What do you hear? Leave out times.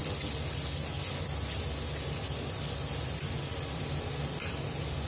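Sliced onions sizzling steadily in hot oil in a stainless steel kadai, stirred with a metal spatula that clicks and scrapes against the pan now and then. A steady low hum runs underneath.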